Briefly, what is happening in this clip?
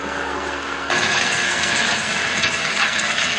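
New Holland T7 LNG tractor running as it pulls a seed drill across a field.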